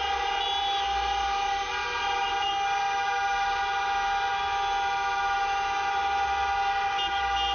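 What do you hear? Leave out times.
Many car horns honking at once from a slow convoy of passing cars, held and overlapping into a continuous wall of steady tones over a low traffic rumble.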